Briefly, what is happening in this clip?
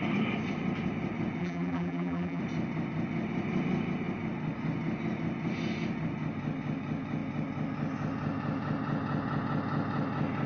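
RC truck sound module playing a Scania V8 diesel sound, idling with a steady pulse.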